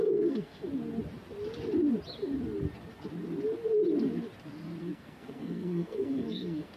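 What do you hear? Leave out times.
Domestic pigeons cooing close by, one low, rolling coo after another.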